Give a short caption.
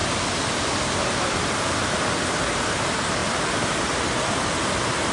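A plaza fountain's many vertical water jets splashing down into the pool.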